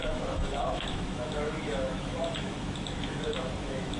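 A few scattered clicks of a computer mouse, as a healing brush is dabbed onto an image, over a faint murmur of background voices.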